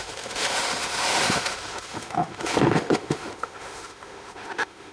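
Cardboard shoe box being handled and opened: soft rustling and scraping of the lid, with a couple of light knocks about three seconds in.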